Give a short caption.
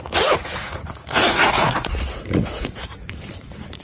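Zippers on small pouches being pulled open and shut, with irregular thunks, clicks and rustling as plastic travel bottles and pens are handled and packed.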